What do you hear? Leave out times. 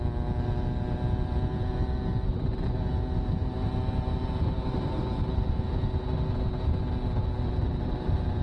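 Aprilia Classic 50 moped's small two-stroke engine running steadily at cruising speed, about 45 km/h. Its pitch shifts slightly a few times, over a constant low rush of wind and road noise.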